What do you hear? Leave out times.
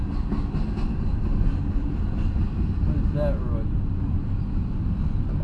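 Steady low rumble of a passing freight train, heard from inside a car.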